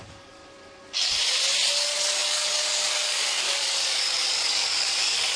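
Angle grinder fitted with a wire brush, switched on about a second in and scouring a block of welded metal nuts. It is a steady, loud, hissing scour with a faint motor whine that rises slightly and then falls back.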